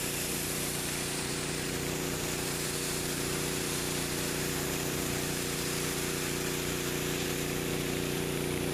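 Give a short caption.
Four-jet pressure-wash water broom spraying a concrete sidewalk: a steady hiss of high-pressure water jets over the pressure washer's engine running at a constant speed.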